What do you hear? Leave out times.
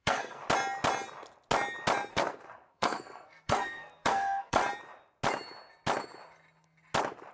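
Smith & Wesson M&P 2.0 5-inch 9mm pistol firing a string of about fifteen shots in quick succession, with short pauses between groups, and steel plate targets ringing after the hits. The pistol cycles without a stoppage.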